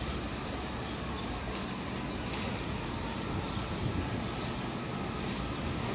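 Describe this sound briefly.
An R142 subway train on the elevated line approaching and pulling into the station.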